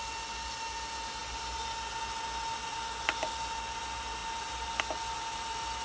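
Fast replacement cooling fan on a Monoprice Select Mini 3D printer running steadily with a high, even whine over a rushing hiss. Two short double clicks, about two seconds apart, from the printer's push-button control knob.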